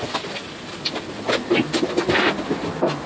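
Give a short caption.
Scattered light knocks and clicks of someone moving about and handling things in a workshop.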